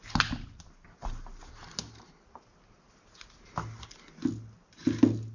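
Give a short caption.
Scattered light clicks and knocks of a small carbon-fibre drone frame and a pen-style soldering iron being handled and set down on a rubber work mat.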